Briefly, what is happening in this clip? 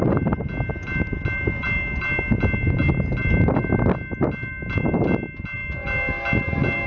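BNSF GE diesel locomotives approaching and sounding their air horn in several blasts.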